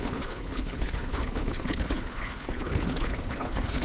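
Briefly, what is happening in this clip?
Electric mountain bike ridden fast down a dirt and rock trail: heavy wind buffeting on the camera microphone with a constant rumble and clatter of tyres, suspension and chain over roots and rocks. A low hum runs under it and drops out briefly a few times.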